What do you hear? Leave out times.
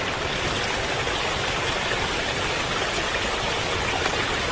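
Steady, even rushing-water noise with no break, as heard over fast-moving floodwater.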